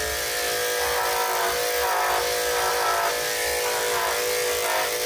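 Electric dog clippers buzzing steadily while shaving a dog's wet coat, with the tone changing now and then as the blade works through the hair.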